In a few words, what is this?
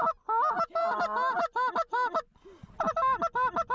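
goose call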